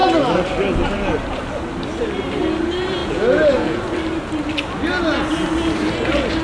Berlin: Vermessungspunkt Maybachufer / Bürknerstraße - Klangvermessung Kreuzkölln ::: 06.10.2012 ::: 03:19